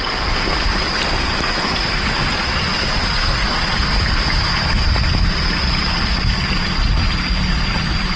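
Steady running water spilling into a pond, with small splashes and handling noise at the water's edge as a hooked carp is brought in by hand. A thin, steady high-pitched tone runs underneath.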